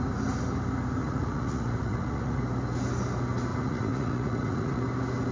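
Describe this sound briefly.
Quantum WF6000 waterfall topping applicator running.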